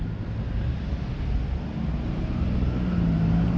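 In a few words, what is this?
vehicle engine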